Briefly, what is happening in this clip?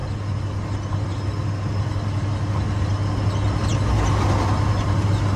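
Scania 113 truck's 11-litre straight-six diesel running steadily at cruise, with road noise, heard from inside the cab.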